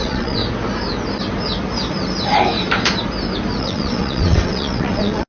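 A small bird chirping rapidly and steadily, short high downward chirps several times a second, with a couple of soft knocks; the sound cuts off abruptly near the end.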